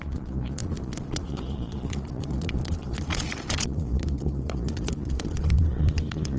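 Open wood campfire crackling, with irregular sharp pops and snaps, over a low rumble of wind on the microphone.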